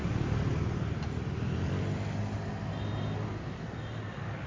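Street traffic with a vehicle engine running close by. The engine swells about half a second in and eases off after about four seconds.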